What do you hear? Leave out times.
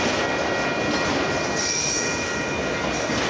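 Freight cars of a Union Pacific mixed freight train rolling steadily past: the rumble and clatter of steel wheels on the rails.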